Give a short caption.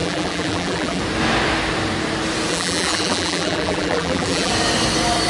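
Factory machinery ambience.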